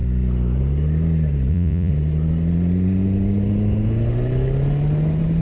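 BMW S 1000 RR inline-four engine pulling away on light throttle, its pitch climbing steadily. Two upshifts break the climb: a short rise and dip about a second in, and another right at the end.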